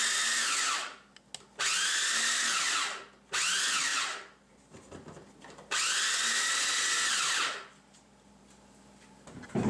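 Small electric food chopper grinding fresh garlic cloves, its motor run in pulses: a run that stops about half a second in, then three more short bursts, each whining up to speed and winding down, the last and longest ending about seven and a half seconds in. A single thump follows near the end.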